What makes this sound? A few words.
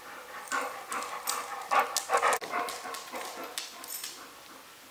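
puppy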